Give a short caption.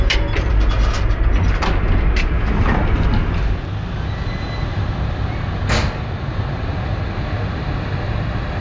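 Tram running along the track, heard from inside the cab: a steady low noise with short squeaks and sharp clicks from the running gear.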